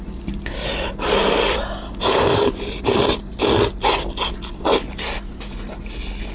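A man slurping hot noodles from a bowl of soup: three loud slurps in quick succession a little over one and a half seconds in, then a few softer ones.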